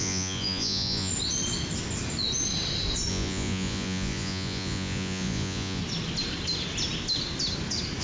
Chaumont-Gistoux, Belgique - In the woods
Walking threw the woods, the Eurasian Blackcap singing. 1:20 mn, I'm detected and one of the birds gives an alarm signal. Only the Common Chiffchaff is continuing, but quickly the territorial Eurasian Blackcap is going back to the elevated tree.